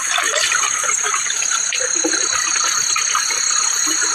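Riverside evening ambience: crickets chirring steadily on one high note, with faint scattered ticks and small water splashes.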